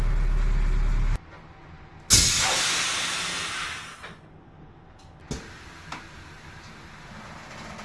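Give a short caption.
A loud, steady low hum with a fast flutter that cuts off abruptly.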